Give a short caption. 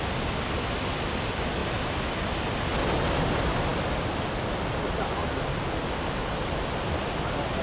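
Tvindefossen waterfall's water falling down its rock tiers: a steady rushing noise.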